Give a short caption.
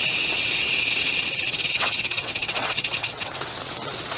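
Many western diamondback rattlesnakes buzzing their rattles together in a continuous high, dry buzz.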